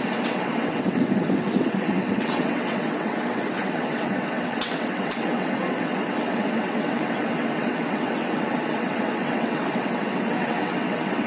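Diesel-electric multiple unit (DEMU) power car's diesel engine running at a steady idle while the train stands at the platform, with occasional faint high ticks.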